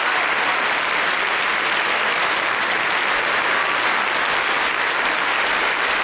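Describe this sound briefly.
Concert audience applauding steadily.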